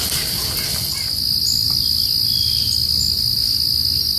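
Steady, high-pitched insect chorus from crickets or similar insects. Over the first second or so it is joined by the faint sizzle of a pork chop heating in a steel fry pan.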